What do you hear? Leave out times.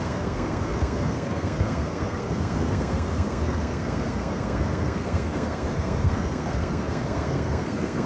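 Mountain river water rushing over rocks: a steady, even rush with no breaks.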